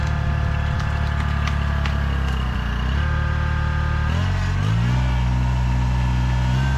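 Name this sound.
tractor engine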